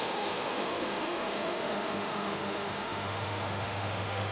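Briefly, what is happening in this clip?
Band sawmill running steadily with a low machine drone, its blade sawing through a walnut log.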